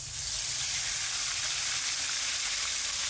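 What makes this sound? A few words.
frying pan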